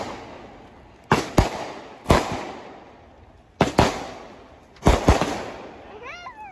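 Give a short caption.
A multi-shot consumer firework cake firing shells that burst overhead.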